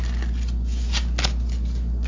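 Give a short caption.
A deck of oracle cards handled on a tabletop: gathered, tapped square and set down, giving a few short sharp taps and card slides. A steady low hum runs underneath.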